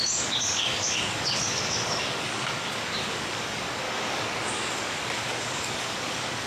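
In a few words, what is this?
PVC fittings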